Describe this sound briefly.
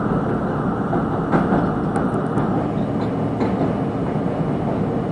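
R32 subway train running at speed across a steel bridge, heard from the open front window of the lead car: a steady rumble of steel wheels on rail, with occasional sharp knocks.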